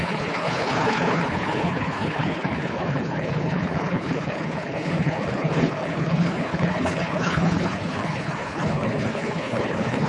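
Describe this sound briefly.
Steady outdoor city-street noise: a constant wash of distant traffic and rumble, with wind on a handheld microphone.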